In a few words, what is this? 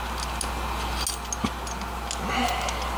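chain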